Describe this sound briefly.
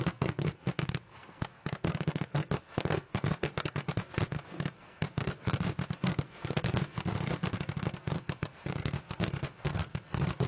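Daytime fireworks barrage: a dense, rapid, continuous string of loud bangs from many shells bursting in white smoke.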